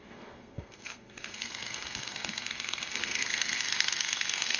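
Battery-powered TrackMaster Thomas toy train running along plastic track. A small click about a second in, then its motor and gearbox start a steady whir with rapid fine ticking that grows louder as the engine approaches.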